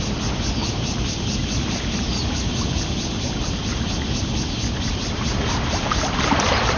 Tide, In the dock
Zoom H2n MS+XY
Tamsui District, New Taipei City, Taiwan, July 2015